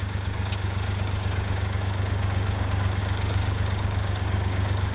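A narrowboat's diesel engine idling, a steady low hum with no change in speed.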